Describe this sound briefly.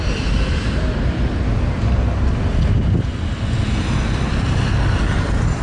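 Steady road traffic noise of cars passing on a wide city avenue.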